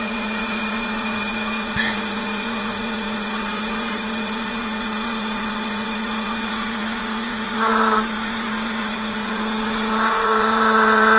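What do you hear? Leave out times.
Small brushless outrunner motor running on a wooden test plate for a balance check.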